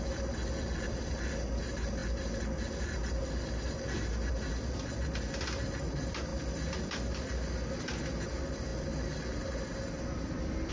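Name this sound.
camp stove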